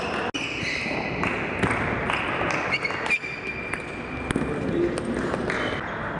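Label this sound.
table tennis ball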